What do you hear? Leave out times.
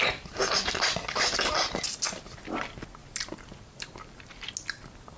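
Close-miked ASMR eating sounds.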